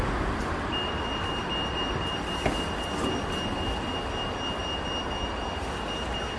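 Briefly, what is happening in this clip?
Street ambience of road traffic.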